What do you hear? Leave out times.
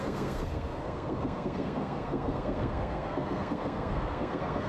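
A train passing at speed through a station, with continuous wheel-on-rail rumble and clatter.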